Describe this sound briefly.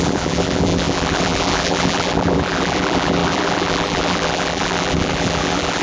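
Storm waves breaking against a harbour sea wall and seawater rushing across the flooded quay, with strong wind buffeting the microphone.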